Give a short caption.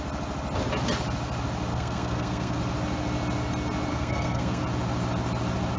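Maytag Commercial Technology front-load washing machine running, its motor humming steadily as the drum turns the load.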